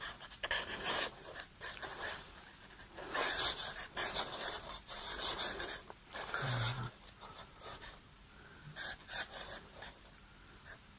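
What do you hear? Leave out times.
Black felt-tip marker scratching across paper in quick scribbling strokes, coming in bursts with a few short pauses.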